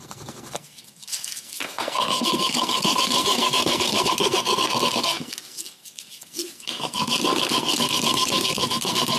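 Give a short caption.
A small yellow pad rubbed back and forth over a hard-wax fill in laminate flooring.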